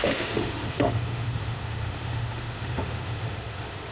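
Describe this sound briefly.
Tamarind rice sizzling in a nonstick pan.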